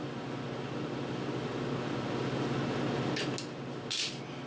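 Steady electrical hum and fan noise from an idling 1962 Lincoln Idealarc 250 stick welder, with no arc struck. Two brief scratchy sounds near the end.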